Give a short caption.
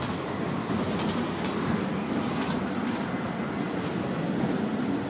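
A small amusement ride train running along its narrow rail track, with passengers in open cars: a steady running noise with a few faint clicks from the wheels and cars.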